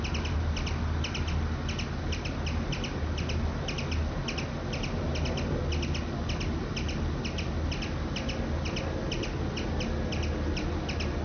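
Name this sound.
chirping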